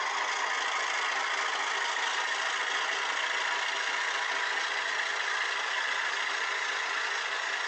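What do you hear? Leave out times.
Model freight train rolling past on the layout track: a steady rush of small metal wheels running over the rails, with a steady hum underneath.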